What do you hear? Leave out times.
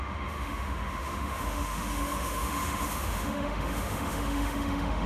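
Freight train with Norfolk Southern and BNSF diesel locomotives in the lead, approaching and passing.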